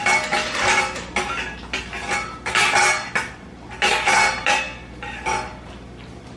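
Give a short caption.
A dog eating from a stainless steel bowl in a wire stand.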